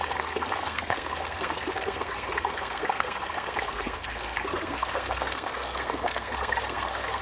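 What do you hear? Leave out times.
Shallow water running and babbling over and between rocks, a steady rushing trickle that starts abruptly.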